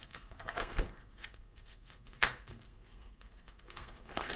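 Plastic photocard binder sleeves rustling as binder pages are handled and turned, with a few sharp clicks, the loudest about two and a half seconds in.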